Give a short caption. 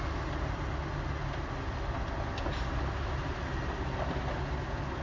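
Heavy diesel earthmoving machinery (dump trucks and a wheel loader) running steadily.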